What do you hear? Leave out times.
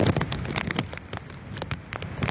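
Heavy, wind-driven rain pelting steadily.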